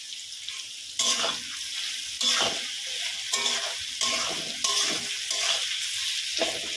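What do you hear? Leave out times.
Food sizzling in hot oil in a pan. The sizzle starts suddenly and settles to a steady hiss.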